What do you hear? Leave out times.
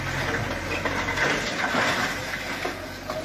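Diesel engine of a JCB backhoe loader running under load as it demolishes a brick house, with repeated knocks and clatter of breaking brick and corrugated metal sheets.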